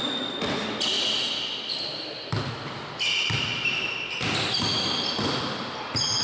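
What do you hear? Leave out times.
Basketball bouncing on a hardwood gym floor, a dozen or so irregular thuds, with sneakers squeaking in short high chirps and players' voices, all echoing in a large hall.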